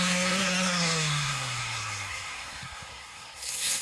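Electric sheet sander switched off: its steady motor hum drops in pitch and winds down over about a second and a half, fading away. A short rustling scrape comes near the end.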